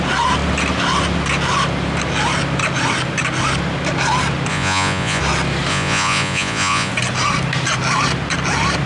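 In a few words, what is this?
chainsaw file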